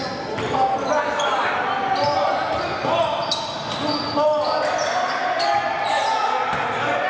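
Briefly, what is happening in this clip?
Basketball game sounds in a large gym: a ball bouncing on the hardwood court and players' indistinct voices echoing in the hall, with frequent short sharp sounds throughout.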